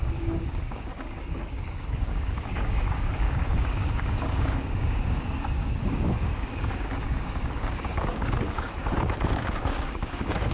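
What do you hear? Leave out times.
Mountain bike ridden along a dirt forest singletrack: wind buffeting the mounted camera microphone over tyre noise on the trail, with frequent rattles and knocks from the bike as it goes over bumps and roots.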